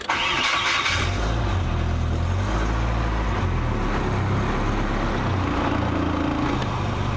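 Nissan 240SX engine started with the key: it fires about half a second in with a short burst, then runs and idles steadily.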